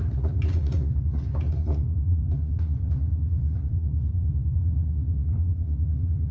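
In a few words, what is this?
multimeter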